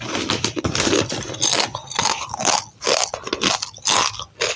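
A person chewing a crunchy snack chip close to the microphone: a run of irregular crisp crunches, about two or three a second.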